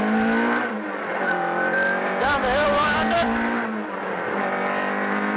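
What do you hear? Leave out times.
Rally car engine heard from inside the cabin, accelerating hard: the pitch climbs, drops at a gear change and climbs again.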